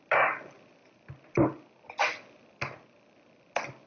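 Tarot cards shuffled by hand and stacks of the deck set down on a wooden tabletop: about six separate short slaps, a fraction of a second to a second apart.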